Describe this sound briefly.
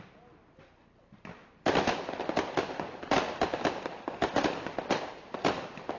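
Fireworks display.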